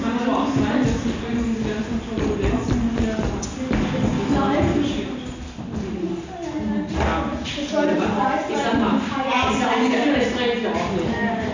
Infopoint, Tempelhofer Feld, Berlin - inside booth, talking
info stand, interesting mobile architecture made of wood and glass.
woman talks to a group of people about future and development of the Tempelhof area.
Berlin, Germany